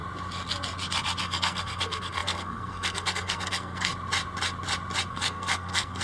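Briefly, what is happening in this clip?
Hand sanding of a propeller blade.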